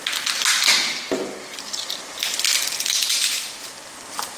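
Garlic cloves being peeled by hand, their dry papery skins crackling in irregular sharp clicks.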